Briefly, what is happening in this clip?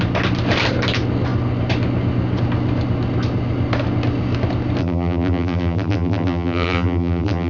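Plastic epoxy dispenser pumps clicking and clacking as they are pressed to meter resin and hardener into a plastic mixing cup.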